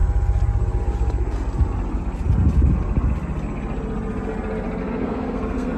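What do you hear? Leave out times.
Carrier Infinity 24 heat pump outdoor unit running in heat mode, a steady hum of fan and compressor.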